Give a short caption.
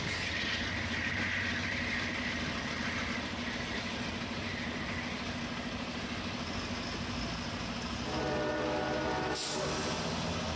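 Amtrak passenger train cars rolling past on the rails, a steady rumble with a few sharp clicks.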